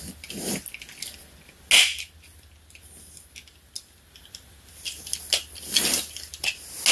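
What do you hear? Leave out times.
Hard plastic parts of Transformers Studio Series figures clicking and snapping as they are handled and fitted together.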